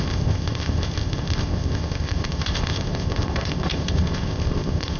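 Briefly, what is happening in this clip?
Wood fire crackling: irregular sharp pops and snaps over a steady low rumble.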